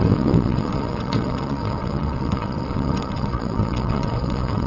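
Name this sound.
wind noise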